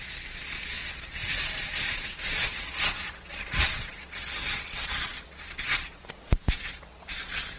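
A sheet of red heat transfer foil crinkling and rustling as it is crumpled by hand and then pulled open, in uneven spurts. Two sharp knocks come a little past six seconds in.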